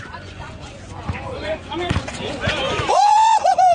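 Courtside spectators' voices chattering, with one loud, high, drawn-out shout a little after three seconds in.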